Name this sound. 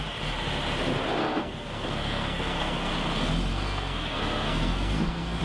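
truck engine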